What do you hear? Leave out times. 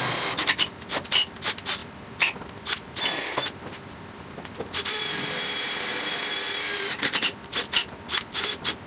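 A few hammer taps on a punch marking a steel sheet.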